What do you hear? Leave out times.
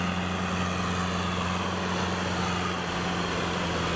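Diesel farm tractor engine running steadily under load while it pulls a rotavator through flooded paddy mud.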